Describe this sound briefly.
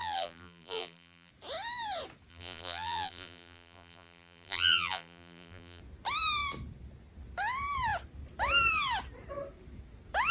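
Newborn kitten mewing over and over.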